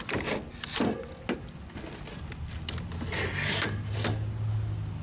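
Knocks and clatter of a window air conditioner's copper-tubed coil being lifted and shifted against its sheet-metal casing, the loudest knock about half a second in and a few lighter clicks later. A low steady hum runs underneath and grows in the second half.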